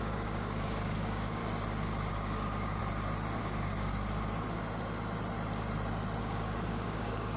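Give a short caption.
Diesel engine of a heavy farm or construction machine running steadily.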